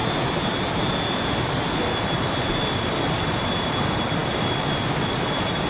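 Steady outdoor background noise, an even rushing hiss, with a thin steady high-pitched tone running through it.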